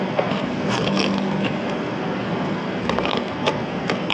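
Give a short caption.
A utility knife cutting foam weatherstrip on a car roof rail: irregular sharp clicks and short scrapes, with handling noise.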